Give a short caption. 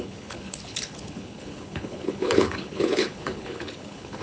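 A person chewing hard, crunchy Sour Patch Kids cereal.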